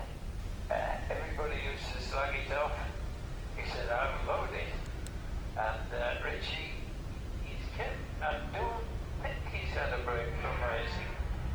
Jacksons Ln, Scarborough, UK - gold cup 2022 ... lightweight practice ...
the steve henshaw gold cup 2022 ... lightweight practice ... dpa 4060s on t-bar on tripod to zoom f6